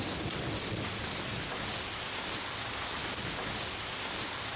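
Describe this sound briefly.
Steady rush of rain over a low rumble like distant thunder.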